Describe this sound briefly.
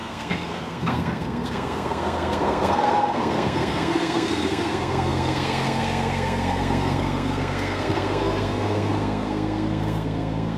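A steady low hum with a slowly shifting drone.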